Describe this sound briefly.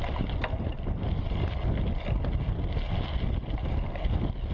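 Mountain bike rolling along a dirt trail, heard from a camera on the seat post: steady rumble of wind buffeting the microphone and tyres on the ground, with constant small rattles and knocks from the bike over the bumps.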